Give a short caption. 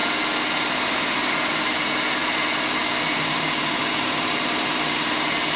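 Water-fed bridge saw cutting a stone slab with its large diamond blade under a water spray: a steady mechanical noise with several steady tones held throughout.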